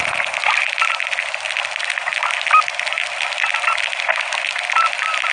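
Dense underwater crackling and clicking picked up by a submerged GoPro camera, with short high chirps among the clicks. Near the end it cuts abruptly to a lower rumble.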